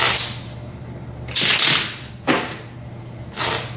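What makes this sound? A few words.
playing cards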